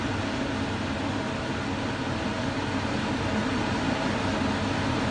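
Steady mechanical hum with an even rushing noise, from a running machine such as a fan or appliance.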